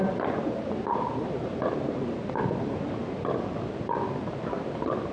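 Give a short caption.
Pickleball paddles striking a hard plastic ball back and forth in a net rally.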